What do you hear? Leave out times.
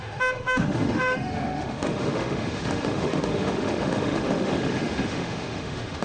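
Aerial fireworks crackling and popping without a break.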